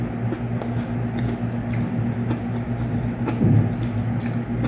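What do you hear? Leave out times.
A person chewing food with small wet, squishy mouth sounds and light clicks, over a steady low hum.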